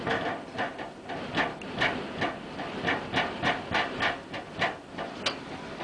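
Storm wind and rain hissing, with a run of sharp, irregular knocks, about two or three a second, of something rattling and banging in the hurricane gusts.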